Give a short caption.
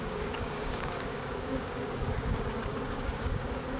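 Honey bees of a newly caught swarm buzzing at a hive entrance: a steady, many-winged hum.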